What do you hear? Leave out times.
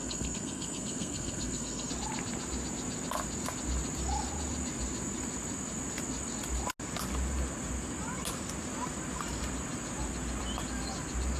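Steady high-pitched insect chorus, with scattered short chirps and a few light clicks.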